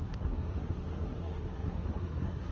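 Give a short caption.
Car driving on a wet road: steady low road rumble under the engine's hum, which shifts in pitch now and then.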